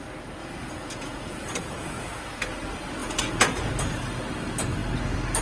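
Carpentry work: scattered sharp knocks and clicks of tools and materials being handled, the loudest a little past halfway, over a steady low rumble.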